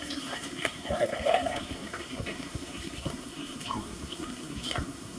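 Water being poured from a glass measuring cup into a tall drinking glass, a faint trickle as the glass fills, with a few light clicks near the end.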